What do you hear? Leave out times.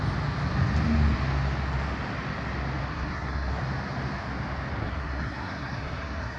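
Road traffic noise from cars passing on a nearby road: a steady wash of tyre and engine noise.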